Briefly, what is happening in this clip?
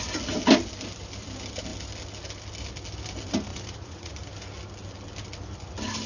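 Kitchen noise over a steady low hum: a few scattered knocks and clinks of utensils and cookware.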